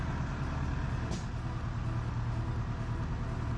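Tractor diesel engine running steadily with a low hum, and a single short click about a second in.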